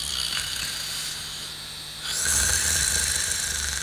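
A man snoring in bed, one drawn-out snore growing louder about halfway through, over a steady low hum.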